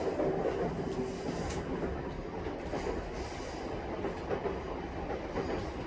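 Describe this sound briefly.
Running noise heard aboard a JR East E235-0 series EMU motor car: steady wheel-on-rail rumble at speed.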